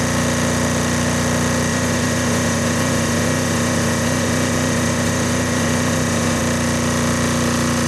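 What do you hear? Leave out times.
AA Diesel air-cooled Yanmar-clone diesel generator running steadily under about 4500 watts of load, its engine speed set so the output sits close to 60 Hz. The engine note holds an even, unchanging pitch throughout.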